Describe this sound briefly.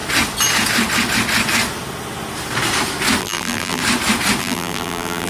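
Twin-head semi-automatic carton stitcher running.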